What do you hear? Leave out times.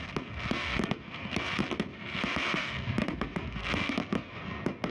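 Fireworks display.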